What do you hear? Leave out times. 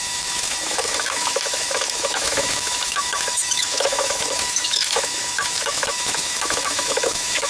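Crinkling and rustling of kraft-paper-faced fiberglass insulation batts as they are unrolled and pressed in between floor joists, with many small clicks and taps throughout.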